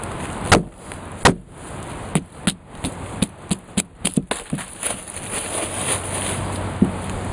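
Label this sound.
wood chopping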